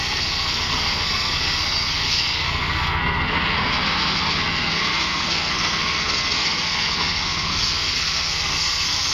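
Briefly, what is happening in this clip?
Homemade circular sawbench driven by a stationary engine, running steadily under load while its blade rips a coconut palm log into planks. The engine's low pulsing runs under the hiss and whine of the blade cutting.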